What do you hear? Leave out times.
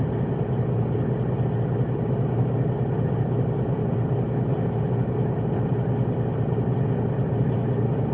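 Freightliner Coronado semi truck's straight-piped diesel engine idling, a steady low drone heard from inside the cab.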